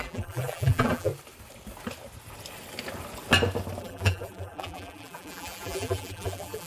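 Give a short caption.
Household handling sounds: objects being picked up and set down, giving a series of irregular knocks and clunks with rustling and scraping in between.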